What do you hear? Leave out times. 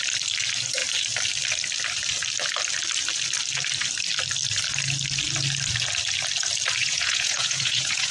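Gola kababs (minced-meat kebabs) deep-frying in hot oil in a frying pan: a steady crackling sizzle. A few sharp clicks come as a slotted turner flips them.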